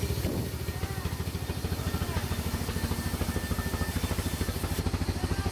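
Stationary diesel engine driving a sawmill band saw, running with a fast, even beat. Over it, a high hiss of the blade cutting through a plank, which stops about four and a half seconds in.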